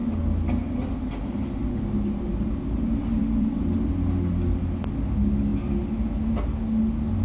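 Steady low mechanical hum of aquarium equipment such as a filter or air pump, with a few faint clicks and one sharper click about four and a half seconds in.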